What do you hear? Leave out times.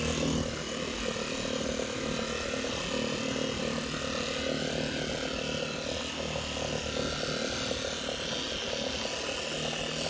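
Tohatsu 3.5 hp outboard motor running steadily at raised throttle, driving a small inflatable boat through waves.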